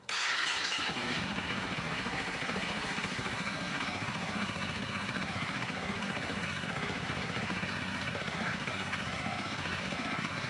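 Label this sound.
motorcycle engine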